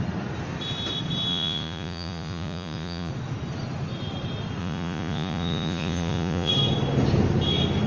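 Street traffic noise, a steady rumble, with a few short high-pitched beeps near the start, about a second in and again near the end.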